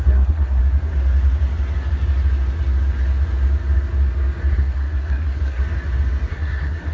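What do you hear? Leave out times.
Amtrak Superliner passenger cars rolling slowly past, a steady low rumble with faint squealing tones from the wheels.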